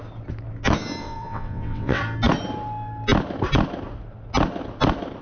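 About seven pistol shots at uneven spacing, several answered by the clang of steel targets ringing on after the hit.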